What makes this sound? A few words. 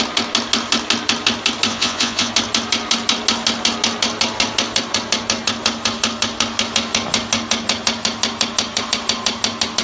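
glass tapping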